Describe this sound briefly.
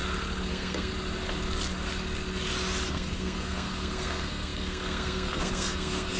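A steady low motor hum with some wind noise, under the faint scraping of a fillet knife as it slides between a speckled trout fillet and its skin.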